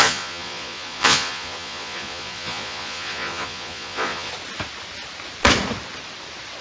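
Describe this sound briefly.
Biting flies (horse flies and deer flies) buzzing around.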